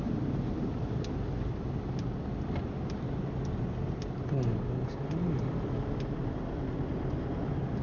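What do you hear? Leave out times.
Steady low engine and road rumble heard from inside a moving car's cabin in city traffic.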